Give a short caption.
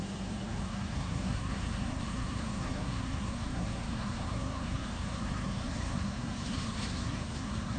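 Parked Toyota Corolla's engine idling with a steady low hum.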